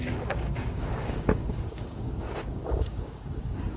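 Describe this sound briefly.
Kalanchoe cuttings being handled: leafy stems rustling, with a few small snaps and clicks as lower leaves are pulled off at the base of the stem.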